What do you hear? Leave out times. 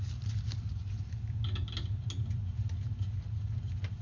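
Scattered light clicks and rustling from hands working around a furnace gas valve and its pressure-gauge hose, over a steady low hum.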